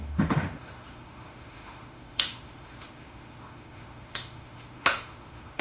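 Gloved hands handling small salon items, making about five sharp, irregular clicks and taps; the loudest comes a little past four and a half seconds in.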